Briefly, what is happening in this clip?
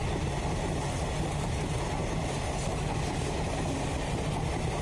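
Palace On Wheels passenger coaches rolling past at speed: a loud, steady rumble and clatter of steel wheels on the rails.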